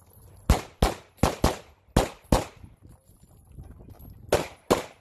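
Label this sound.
pistol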